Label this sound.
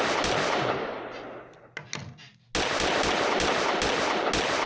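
sound effect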